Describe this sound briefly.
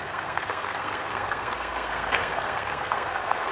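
Thick tomato-and-spice fish curry simmering in a kadai, a steady bubbling sizzle with an occasional small pop.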